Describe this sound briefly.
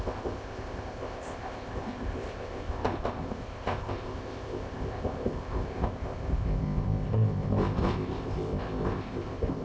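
Hankai Tramway Mo 161-class tram running on its track, its nose-suspended traction motors and gears giving a steady hum, with the wheels clicking over rail joints.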